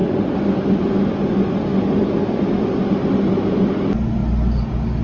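Steady hum and hiss of a running machine, shifting to a deeper, stronger hum about three and a half seconds in.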